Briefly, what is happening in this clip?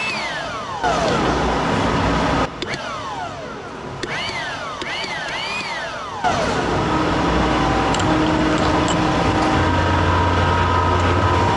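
Electric shop machinery running.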